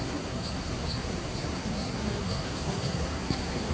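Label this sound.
animal chirp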